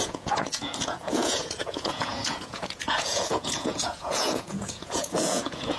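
Close-miked wet chewing and slurping of thick noodles in sauce, irregular mouth sounds coming every half second or so.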